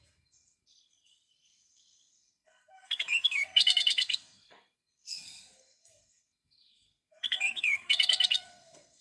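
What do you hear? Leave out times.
Ruby-throated bulbul (kutilang emas) singing.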